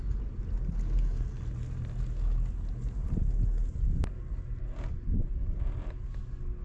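Steady low rumble with a few soft thumps and one sharp click about four seconds in.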